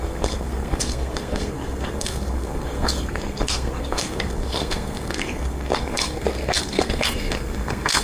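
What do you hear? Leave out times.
A person chewing a mouthful of beef biryani eaten by hand, heard close up.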